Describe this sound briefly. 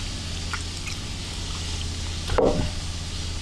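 Steady hiss of a gas burner flame over a low hum, with a few light knocks and handling sounds as beef tripe is torn apart and laid on a wooden chopping board.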